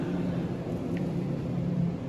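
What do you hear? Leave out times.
Steady low machine hum of supermarket equipment, made of several fixed tones.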